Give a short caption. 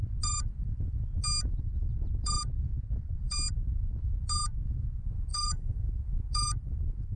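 FPV drone's lost-model buzzer beeping after signal loss.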